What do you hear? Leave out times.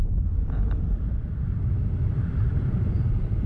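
Wind rushing over the camera microphone in paragliding flight: a loud, steady low rumble.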